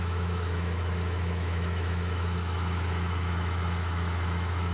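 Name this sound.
tractor engine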